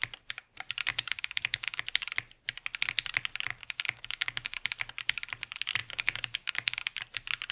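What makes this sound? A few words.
mechanical keyboard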